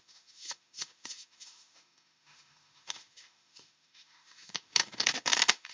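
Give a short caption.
Tarot cards being shuffled and handled: a run of quick papery flicks and taps.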